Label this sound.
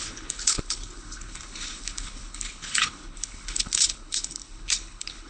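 twigs snapping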